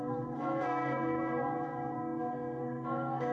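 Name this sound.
church bells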